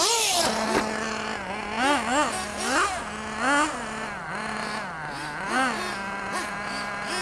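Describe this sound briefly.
Radio-controlled model cars' motors revving up and down as they race around a track, several pitches rising and falling over one another without a break.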